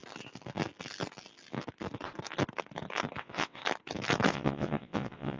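Garbled, crackling call audio over a bad internet connection: a dense run of scratchy noise bursts that starts suddenly out of silence.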